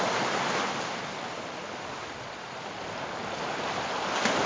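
Small waves washing over a pebble and rock shore, easing off in the middle and swelling again near the end.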